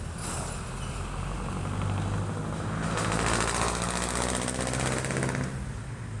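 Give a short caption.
Road traffic rumbling steadily.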